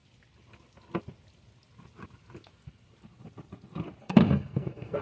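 Fillet knife scoring a scaled sheepshead, the blade crunching through scales and skin in short strokes. The strokes come sparse at first, with a few louder ones near the end.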